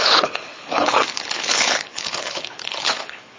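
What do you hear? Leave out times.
A cardboard box being opened by hand: flaps and packaging rustling, scraping and crinkling in uneven bursts.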